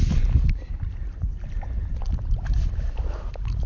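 Water sloshing and splashing lightly as a carp landing net is drawn through shallow lake water, with wind rumbling on the microphone, loudest in the first second.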